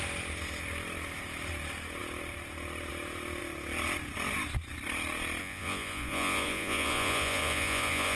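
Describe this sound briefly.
Kawasaki KFX400 quad's single-cylinder four-stroke engine revving up and down as it is ridden over a dirt track, heard from a helmet-mounted camera.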